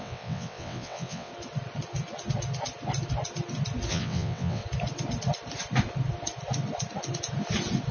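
Ballpoint pen scratching on sketchbook paper: faint, quick strokes in irregular runs, with the soft rustle of the hand moving over the page.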